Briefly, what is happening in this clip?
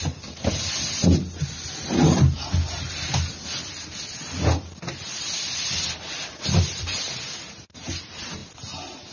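Damp cloth rubbing and wiping over the plastic inner walls and floor of a refrigerator in repeated strokes, with a few light knocks of hand and cloth against the plastic.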